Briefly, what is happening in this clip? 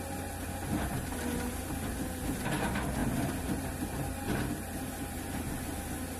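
Volvo excavator's diesel engine running steadily, heard from inside the cab while the boom and bucket are worked from the levers.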